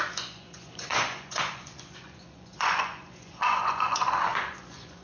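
A spoon clinking and knocking against a bowl as slime is stirred: several sharp clinks at uneven intervals, with softer scraping between them.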